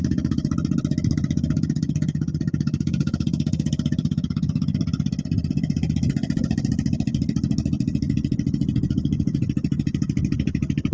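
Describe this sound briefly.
Engine of a homemade farm truck running steadily with a fast, even chugging.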